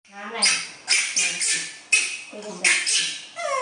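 Young macaque crying: a run of about six sharp, harsh screeching squeals, then a falling, whimpering call near the end.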